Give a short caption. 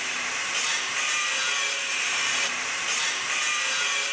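Abrasive disc on an industrial grinding robot grinding the surface of a steel forging.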